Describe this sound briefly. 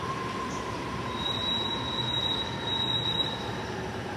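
Electric train moving slowly through the station.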